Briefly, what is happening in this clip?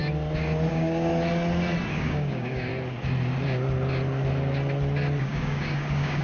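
Car engine heard from inside the cabin.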